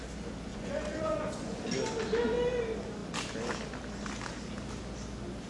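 Indistinct voices talking over a steady low hum, with a few sharp knocks and clicks, the loudest a little past the middle.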